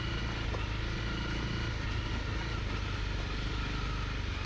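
Honda CRF250's single-cylinder four-stroke engine running at a steady cruise on a gravel track.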